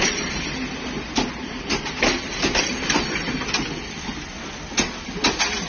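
Passenger train coaches rolling past at close range: steel wheels clacking over the rail joints, often in quick pairs, over a low rumble. The clacks stop as the last coach passes near the end.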